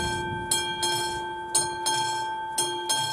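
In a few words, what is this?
crossing bell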